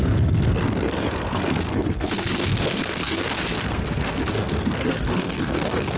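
Wind rushing over the microphone on a moving Yamaha Gladiator motorcycle, a steady dull rumble with hiss over the bike's road and engine noise. The hiss briefly cuts out about two seconds in.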